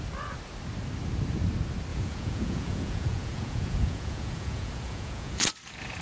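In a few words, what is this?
air rifle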